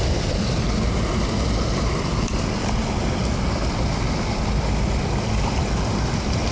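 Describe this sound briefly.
Wind buffeting the microphone: a steady low rumble.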